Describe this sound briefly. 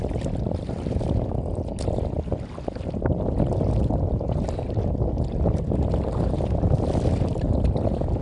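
Wind buffeting the microphone of a smartphone mounted on the front of a kayak: a loud, gusting low rumble with a few faint ticks.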